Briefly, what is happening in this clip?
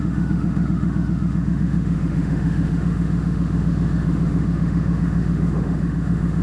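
Ford SVT Lightning pickup's supercharged 5.4-litre V8 idling steadily, with an even, lumpy pulse.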